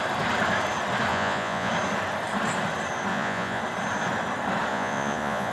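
Freight train of hopper wagons hauled by an EF81 electric locomotive rolling past, a steady rumble of wheels on rail.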